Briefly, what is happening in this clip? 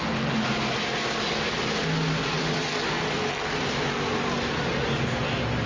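Steady drone of engines running, holding an even level.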